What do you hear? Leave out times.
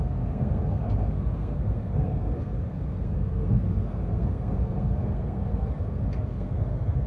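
Tohoku Shinkansen train running, heard inside the passenger car: a steady low rumble, with a faint whine that comes and goes.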